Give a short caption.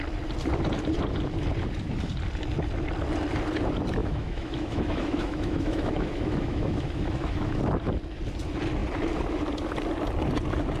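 Wind buffeting the camera microphone on a Commencal Meta TR 29 mountain bike descending a dirt singletrack. Under the wind, the tyres rumble and the bike rattles over the rough ground, with scattered short knocks.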